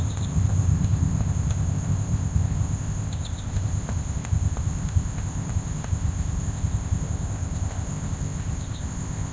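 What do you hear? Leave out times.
Steady high insect drone of crickets.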